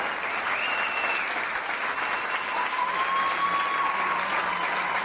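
Theatre audience applauding steadily, with a few long cheers rising over the clapping.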